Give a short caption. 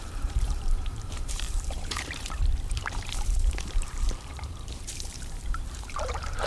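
Water sloshing and trickling around an angler wading chest-deep in a reservoir, with a low rumble and small scattered clicks.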